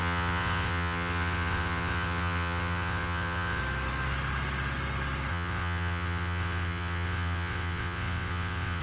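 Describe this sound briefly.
Diesel farm tractor engine pulling a seed planter.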